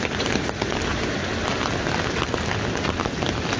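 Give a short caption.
Steady rain falling on an open umbrella overhead, many separate drops ticking on the fabric over an even hiss of rain on water and ground around.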